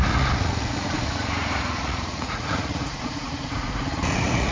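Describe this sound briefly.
Kawasaki Ninja 400 parallel-twin engine heard from the rider's seat.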